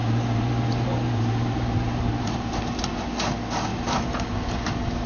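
Steady low engine hum throughout, with a handful of short knocks and scrapes between about two and a half and five seconds in from hands working an orange plastic drain pipe joint in the soil.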